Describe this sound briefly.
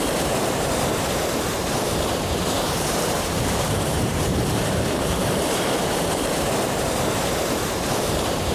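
Steady rush of wind and water aboard a sailing yacht under sail at speed, the sea running along the hull, with wind noise on the microphone.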